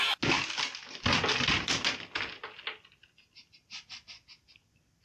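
Hollow chocolate Easter egg being smashed open: a sharp crack about half a second in and a second one about a second later, then a run of quieter crackles and rustles that fades out.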